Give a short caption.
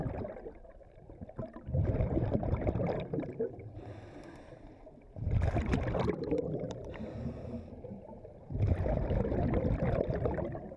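A diver's own breathing underwater through a scuba regulator, heard from a head-mounted camera.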